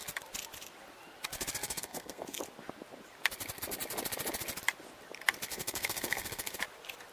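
Ratcheting screwdriver clicking rapidly in four runs of about a second each as screws are driven into a metal housing, with a few single ticks in the pauses between runs.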